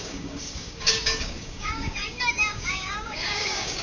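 Background voices, with high-pitched children's voices calling for about a second and a half near the middle.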